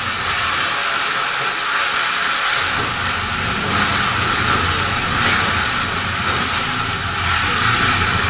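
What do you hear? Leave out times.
Steady sizzling hiss of taro pieces frying in a pan, with a little water just added sending up steam.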